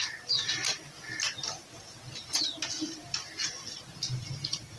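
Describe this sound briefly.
Soft, irregular clicks and smacks of chewing as a person eats a crispy fried bread pakoda.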